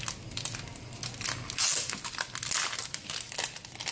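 Clear plastic craft-packaging sleeve crinkling as it is handled and opened, in scattered crackles, with a louder, sharper crackle about halfway through.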